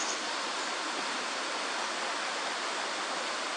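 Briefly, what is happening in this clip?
Steady rushing of flowing water.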